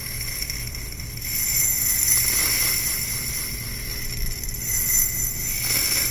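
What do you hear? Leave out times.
Handheld cylindrical tube-shaped ASMR trigger tilted slowly back and forth close to the microphone.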